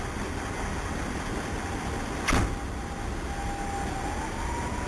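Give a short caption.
FS ALn 668 diesel railcar running close by, its engine noise steady.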